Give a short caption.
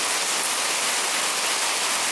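Steady rain pouring on coconut palm fronds and surrounding foliage, an even hiss of falling water.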